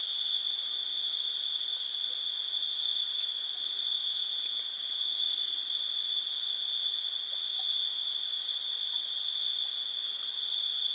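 Crickets chirping in a steady, unbroken high-pitched chorus, with one brief click about half a second in.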